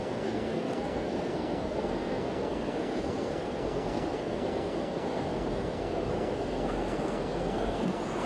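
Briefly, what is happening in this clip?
Fast river current rushing steadily over stones.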